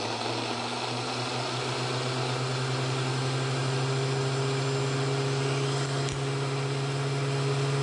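Countertop blender running steadily as it blends a smoothie, with a steady motor hum under the whirring. Near the end it is switched off and the hum drops in pitch as the motor spins down.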